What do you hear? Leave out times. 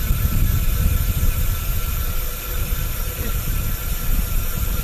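Wind rushing and buffeting over the microphone while a bicycle rides along a paved road.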